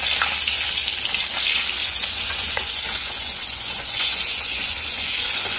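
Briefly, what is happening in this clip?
Pieces of bata fish deep-frying in hot oil in a kadai.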